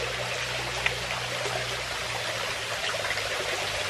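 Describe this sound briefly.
Creek water running steadily, with a steady low hum underneath.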